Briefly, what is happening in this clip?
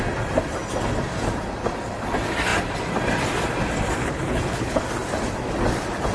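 Train cars rolling along, their steel wheels clattering steadily on the rails.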